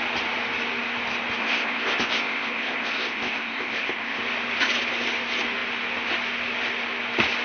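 Tissue paper rustling and crinkling as hands dig through the packing in a cardboard box, over a steady background hum, with a few light knocks, the loudest near the end.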